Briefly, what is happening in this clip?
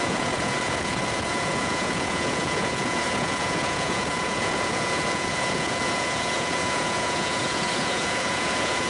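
AH-64 Apache helicopter's twin turboshaft engines running steadily.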